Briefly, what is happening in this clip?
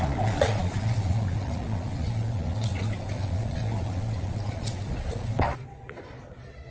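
Pond water splashing and sloshing as a koi is netted and lifted into a plastic tub, over a steady low hum.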